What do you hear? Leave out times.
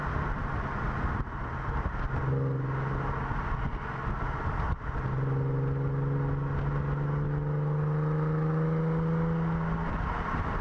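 Audi TT 3.2's VR6 engine and exhaust running on the move. Its note climbs slowly over several stretches of throttle and breaks off between them, over steady tyre and wind noise.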